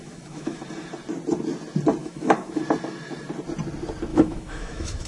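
Hand screwdriver working a screw at the stove lid's rear hinge fixing, with scattered small clicks and taps of metal and tool handling.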